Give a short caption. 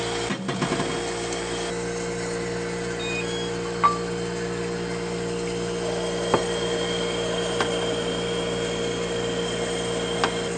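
Electric thread-ice (silltaerae) bingsu machine running steadily, a constant motor hum with a whine, as its drum extrudes fine strands of chocolate ice.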